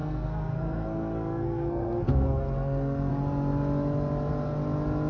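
BMW M3 G80's twin-turbo straight-six (S58), tuned with downpipes and software, pulling at full throttle past 200 km/h, heard from inside the cabin. Engine pitch climbs steadily, then drops at an upshift with a sharp crack about one and a half seconds in and climbs again, with another upshift near the end.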